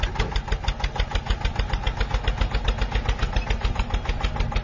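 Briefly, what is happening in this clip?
A tractor-style engine chugging at an even, fast putt-putt beat that never changes speed.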